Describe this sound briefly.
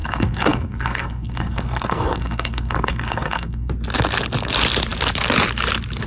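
Cardboard advent calendar door being pried and torn open with a fingertip.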